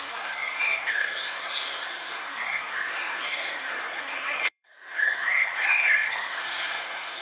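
Birds chirping and trilling over a steady background hiss. The sound cuts out abruptly for a split second just under four and a half seconds in, then resumes.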